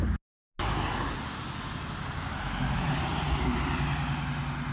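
Dodge Charger driving away on the road, its engine giving a steady low note over tyre and road noise. The sound drops out for a moment about half a second in, before the Charger is heard.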